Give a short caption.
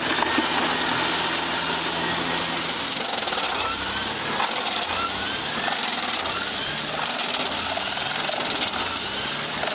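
Wood chipper shredding logs: steady, loud grinding machine noise with a regular repeating pulse.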